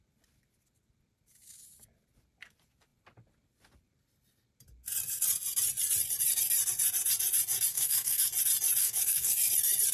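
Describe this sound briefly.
Sharpening stone on the guide rod of a Sytools Beast guided knife sharpener stroked rapidly back and forth along a steel knife blade: a steady dry scraping of abrasive on steel.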